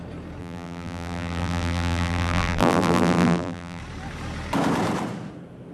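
Field audio of an armoured military vehicle running, its sound swelling, with two short loud bursts of gunfire, one about three seconds in and another near the end.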